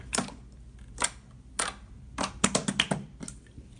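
Clear slime squeezed and pressed by hand, its trapped air bubbles giving irregular sharp pops and clicks, about a dozen of them, the loudest near the end.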